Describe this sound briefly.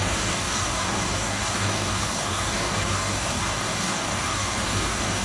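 Steady whirring hum of a kitchen range hood exhaust fan, an even hiss with a low hum, unchanging throughout.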